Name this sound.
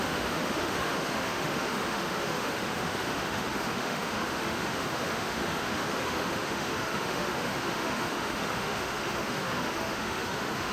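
rain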